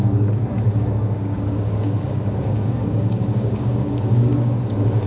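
Steady low drone of a ship's engines and machinery in heavy seas, with a broad wash of wind and sea noise and a few faint scattered ticks.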